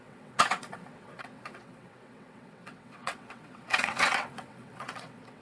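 Small hard balls of a toy pool table clicking and clacking against each other and the table's rails as a cat bats at them: one sharp click a little under half a second in, a few light ticks, then a quick run of clacks at about four seconds.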